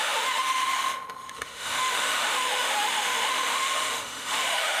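Corded electric drill spinning an abrasive wheel against the rusty steel frame of a fan, grinding off rust: a steady motor whine under a harsh scraping hiss. The scraping drops out briefly twice, a little after a second in and near the end, as the wheel lifts off the metal, and the drill keeps whining on its own.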